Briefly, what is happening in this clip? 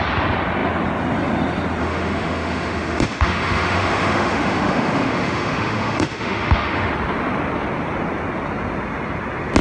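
Fireworks display.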